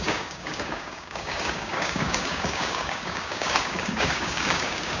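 A clear plastic bag of small hardware parts being handled and opened, rustling and crinkling continuously with many small crackles.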